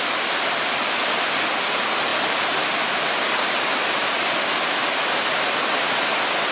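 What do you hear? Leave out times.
Waterfall rushing steadily into a rock pool, a constant hiss of falling water.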